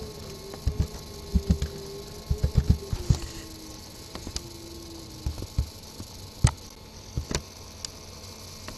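Computer keyboard keys tapped in a quick run of clicks over the first three seconds or so, then two sharper clicks about a second apart a little past the middle, the mouse clicking through the dialog. A faint wavering hum sits under the typing and fades out about halfway through.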